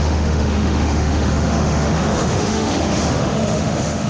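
Steady low hum of a motor vehicle engine running close by, under a wash of outdoor noise; the hum is strongest for the first two seconds and then eases off.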